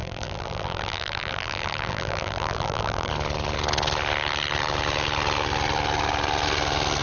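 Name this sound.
helicopter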